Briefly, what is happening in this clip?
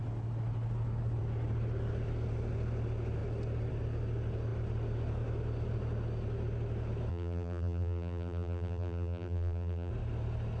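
Semi-truck's diesel engine idling with a steady low hum, heard from the cab.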